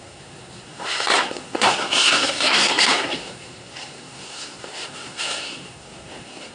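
Paper rustling and crackling as a drawing sheet is handled and turned, loudest for about two seconds starting a second in, followed by a few fainter rustles.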